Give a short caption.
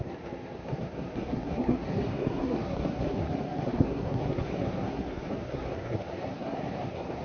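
Strong sea wind buffeting the microphone, a gusty rumble over the wash of surf breaking on a sandy beach.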